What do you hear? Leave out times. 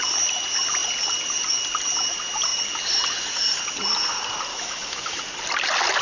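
Water splashing and trickling, in short irregular bursts over a steady watery background.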